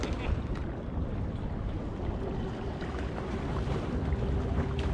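Wind buffeting the microphone over choppy river water slapping against a kayak, a steady rush, with a few sharp clicks near the start and a faint steady hum from about halfway in.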